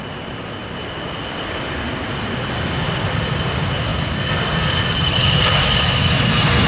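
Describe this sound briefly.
Gulfstream G650ER business jet's twin Rolls-Royce BR725 turbofans at takeoff power as it rolls down the runway.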